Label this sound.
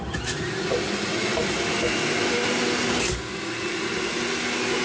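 juicer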